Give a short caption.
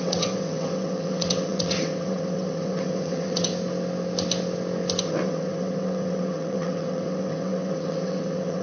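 Computer mouse clicking.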